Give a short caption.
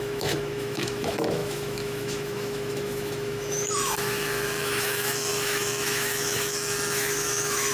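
English Cocker Spaniel puppy whimpering in short, falling whines.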